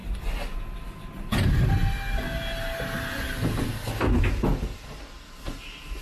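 Suspended monorail train sounds heard from inside the car at a station. A loud rush starts about a second in, carrying a short steady tone. Two sharp knocks follow around four seconds in, and then it settles to a lower running noise.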